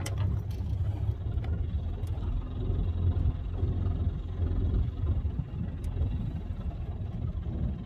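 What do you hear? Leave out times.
1991 25 HP Mercury two-stroke outboard running steadily at low speed.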